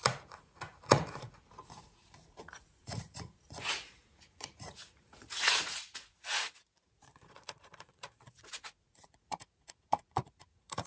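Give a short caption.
Hand chisel paring a hinge mortise in a walnut box edge in very small bites: irregular clicks and short scrapes of steel cutting and shaving hardwood.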